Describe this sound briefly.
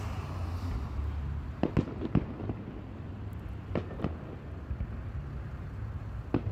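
Aerial fireworks bursting overhead.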